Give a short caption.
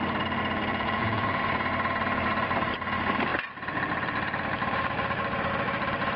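Peugeot Vivacity scooter's small two-stroke engine running steadily at idle.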